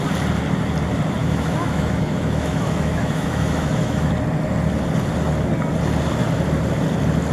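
Steady wind noise on the microphone over open water, with the faint, distant drone of a Meteor hydrofoil's twin diesel engines as it runs on its foils.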